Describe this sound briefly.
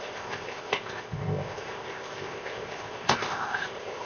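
A hand squelching and squeezing chopped raw chicken, onion and mayonnaise in a bowl, in irregular wet squishes. A steady hum runs underneath.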